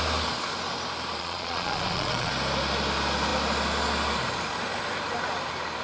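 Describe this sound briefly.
Douglas aircraft tow tractor's engine running as it moves a Boeing 757-200.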